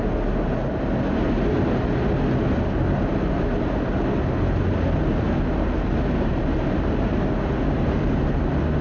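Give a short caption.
Steady vehicle engine hum and road noise heard from inside a moving car's cabin.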